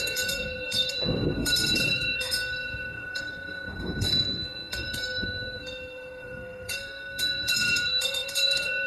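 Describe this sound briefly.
Korean temple wind bell (pungyeong), a metal bell whose clapper hangs a fish-shaped wind sail, struck again and again in irregular clusters as the wind swings the fish, its ringing hanging on throughout. Gusts of wind rumble underneath, swelling and dying away several times.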